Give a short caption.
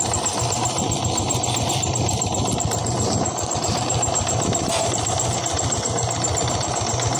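Motorcycle engine idling steadily.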